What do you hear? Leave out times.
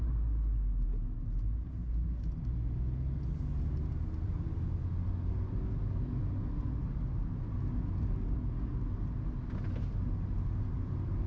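Mazda ND Roadster's four-cylinder engine running as the car is driven along a winding road, its note rising and falling with the throttle. Wind and road noise from the open cockpit lie under it.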